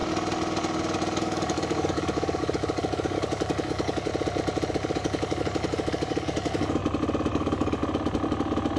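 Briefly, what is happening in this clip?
Yamaha DT 125's single-cylinder two-stroke engine running steadily at idle through an aftermarket Giannelli silencer, with no revving.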